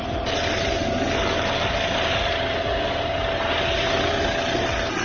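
Pressure-washing rig running steadily while a flat surface cleaner on a long pole jets water over slate roof tiles. A steady whine runs through the noise and drops out near the end.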